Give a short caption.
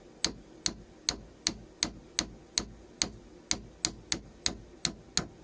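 Hammer tapping a steel pin punch on the cross pin through a Gew 98 rifle's front cap and stock, driving the pin out.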